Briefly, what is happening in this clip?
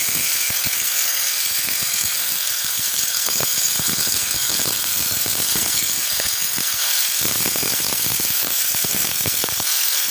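Electric angle grinder running with a steady high whine, its abrasive disc grinding rust off an iron pipe.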